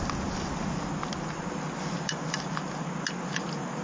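A long-necked butane utility lighter being clicked three times, about a second apart, as it is tried in the wind, over a faint low background hum.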